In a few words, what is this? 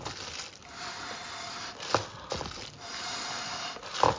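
blowing through straw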